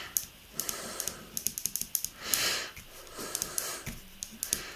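Pen writing on a sheet of paper: faint, quick, irregular scratching strokes and small taps as words are written out, with a soft whoosh about halfway through.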